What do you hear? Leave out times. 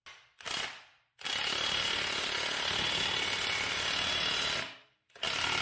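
Scattered clicks and knocks of metal parts being handled.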